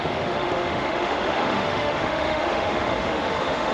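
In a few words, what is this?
truck engine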